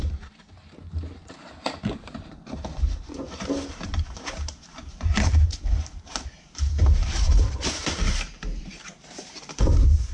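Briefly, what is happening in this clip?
Cardboard gimbal box, foam case and paper inserts being handled and packed on a table: irregular rustling, scraping and light knocks, with a few heavier thumps as the box is set down and bumped.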